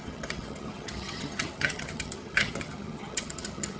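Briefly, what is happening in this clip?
Light, irregular clicks and taps of small phone parts and the opened handset being handled on a work surface, over a steady low hum.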